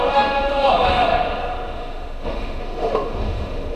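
Indistinct voices echoing in a large gym hall, loudest in the first second and a half, then quieter.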